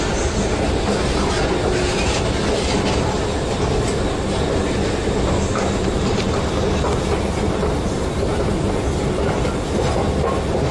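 Steady low rumble of an underground railway station, with scattered faint clicks.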